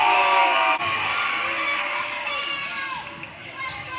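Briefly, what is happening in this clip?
Live game sound in a gymnasium: a basketball being dribbled on the hardwood court under players' and spectators' shouting. Several short louder bursts of crowd noise come through.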